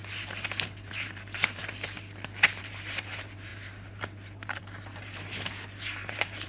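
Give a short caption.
Paper instruction manuals and leaflets rustling and crinkling as they are leafed through and handled, with two soft knocks.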